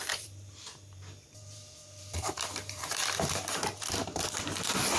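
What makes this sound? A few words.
plastic bag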